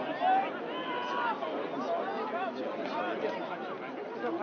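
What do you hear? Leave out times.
Indistinct chatter and calls from spectators and players on the ground: a steady babble of voices with a few louder shouts now and then.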